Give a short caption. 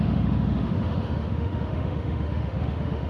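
Motorcycle engine running at low road speed, heard from the rider's seat.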